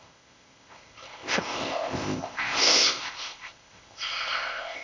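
A man's breathing and rustling close to the microphone as he moves in near it, with a short sharp breath about three seconds in that is the loudest sound.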